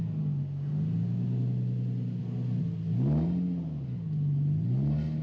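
Nissan 350Z's 3.5-litre V6 exhaust running at low revs as the car reverses, with two short throttle blips, the pitch rising and falling about three seconds in and again about four and a half seconds in.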